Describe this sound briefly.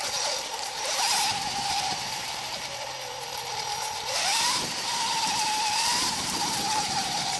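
Electric RC truck heard from a camera mounted on it as it drives over gravel and climbs a loose dirt pile.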